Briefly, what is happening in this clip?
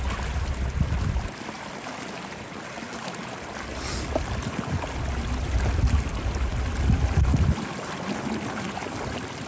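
Steady outdoor wind hiss.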